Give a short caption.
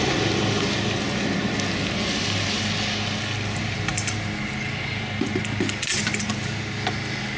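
Steady low mechanical hum.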